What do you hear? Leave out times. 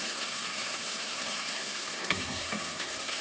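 Chopped tomato and fried onions sizzling in hot oil in a steel pan, a steady frying hiss.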